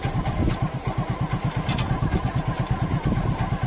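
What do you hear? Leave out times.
Motorcycle engine running under way, heard from the rider's seat, with a fast, even firing pulse.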